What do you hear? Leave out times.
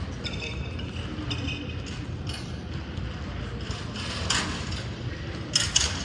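Sports-hall ambience.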